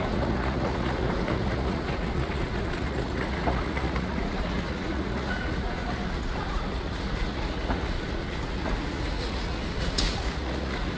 Taipei, Taiwan - Transhipment hall
Transhipment hallㄝ at the station
中正區 (Zhongzheng), 台北市 (Taipei City), 中華民國, May 2016